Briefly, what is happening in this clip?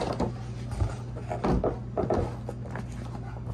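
Cardboard box and plastic packaging being opened and handled: scattered taps, scrapes and rustles.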